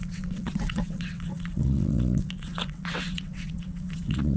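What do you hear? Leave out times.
Newborn French bulldog puppies suckling at their mother's teats: many small wet clicks and smacks from the nursing mouths.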